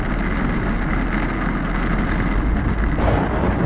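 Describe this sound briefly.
Steady heavy rain on a moving car's windshield in a thunderstorm.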